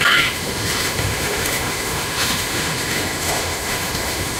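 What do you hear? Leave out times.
A metal spoon stirring and clinking in a stainless steel bowl of pickling brine and tapping a glass jar as brine is spooned into jars of pickled mushrooms.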